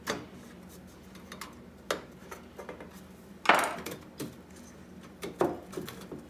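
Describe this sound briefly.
Irregular metal clicks, scrapes and knocks of a screwdriver prying the retaining clips on a car radio head unit's sheet-metal case, with the unit now and then knocking against a wooden table.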